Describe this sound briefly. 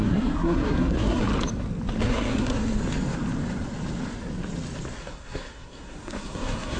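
Wind rushing over the microphone as a mountain bike is ridden along a dirt trail, with a low rumble from the ride.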